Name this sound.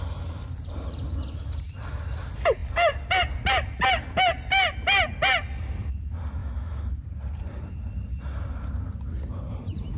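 turkey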